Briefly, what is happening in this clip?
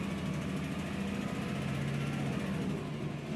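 Inside a moving city bus: the turbocharged MAN E2876 CNG engine pulling, with whine from the ZF Ecomat 6HP504C six-speed automatic gearbox.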